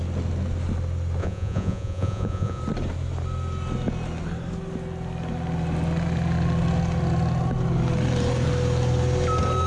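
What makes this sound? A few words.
loader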